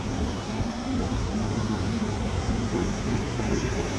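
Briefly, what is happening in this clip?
Kenworth semi truck's diesel engine idling: a steady low rumble with a constant droning hum.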